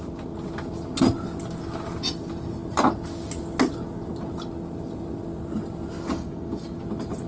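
Forks and spoons clinking against dinner plates and a serving pan as people eat: a few sharp clinks, the loudest about a second in, over a steady low hum.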